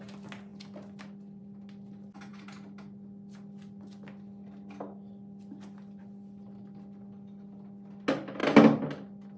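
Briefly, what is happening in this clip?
Cables being handled and plugged into a small LED control box: scattered light clicks and knocks over a steady low hum.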